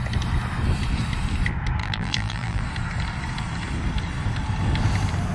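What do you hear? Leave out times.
Wind buffeting the microphone with a steady low rumble, under the hiss of an aerosol spray-paint can being sprayed onto a car's metal body.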